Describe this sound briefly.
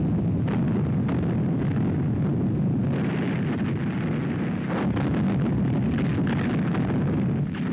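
Battle sounds: a steady heavy rumble of explosions and gunfire, broken by repeated sharp bangs at irregular intervals.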